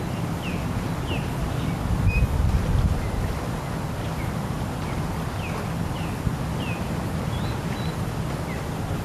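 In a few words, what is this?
wind and birds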